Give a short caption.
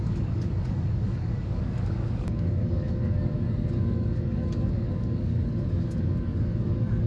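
Steady low rumble and hum inside a parked airliner's cabin during boarding, with the air conditioning running, faint passenger chatter and a few small clicks.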